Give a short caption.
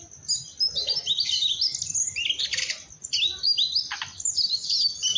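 Mugimaki flycatcher singing in fast runs of high-pitched chirps and twittering trills, with only brief pauses.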